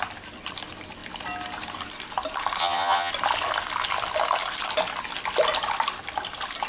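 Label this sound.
whisk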